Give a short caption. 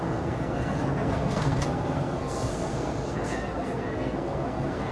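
City bus driving through town, heard from inside the cabin near the front: steady engine and road rumble with scattered rattles and clicks.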